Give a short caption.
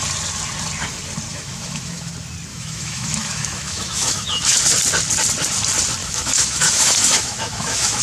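A dog rooting and digging at a burrow in dry grass and loose dirt.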